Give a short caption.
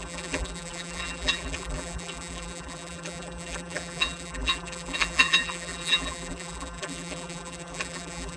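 Ceramic pet drinking fountain: a thin stream of water trickling from the spout into the glazed bowl, with scattered small ticks.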